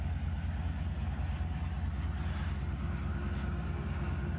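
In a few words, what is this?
diesel locomotive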